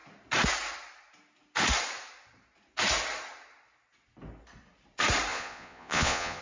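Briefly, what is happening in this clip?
Pneumatic finish nailer driving finish nails through a door jamb into the framing.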